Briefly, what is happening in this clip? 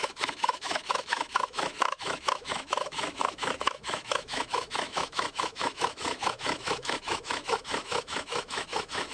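Bow drill being worked.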